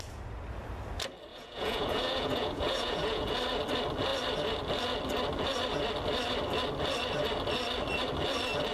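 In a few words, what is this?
diesel engine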